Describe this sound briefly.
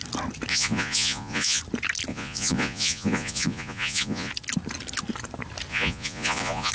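Kitten eating wet cat food close up: rapid wet chewing and smacking clicks.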